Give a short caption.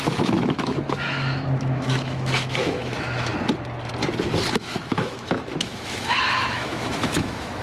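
Plastic bags and bubble wrap crinkling and rustling as trash is rummaged through by hand and with a grabber.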